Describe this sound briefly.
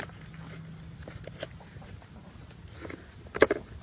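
Labrador puppies rummaging in a plastic toy bin.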